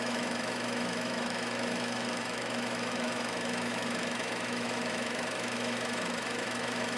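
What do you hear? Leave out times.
Home movie film projector running steadily: a constant mechanical whir with a few steady hum tones.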